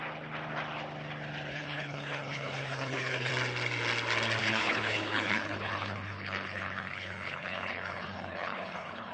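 Supermarine Spitfire's Rolls-Royce Merlin V12 engine on a low fly-by. It grows louder to a peak about halfway through, then the pitch drops as the plane passes and pulls away.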